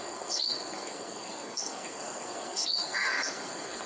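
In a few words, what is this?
bird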